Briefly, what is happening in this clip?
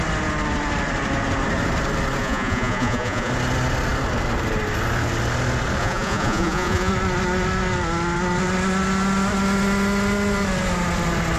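Junior Rotax 125cc single-cylinder two-stroke kart engine running hard, its pitch climbing and falling again and again as the kart speeds up and slows down around the track.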